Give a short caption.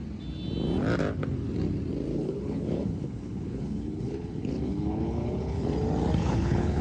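Motorcycle engines revved again and again, each rev a quick rise and fall in pitch, with several bikes running at once and people talking around them.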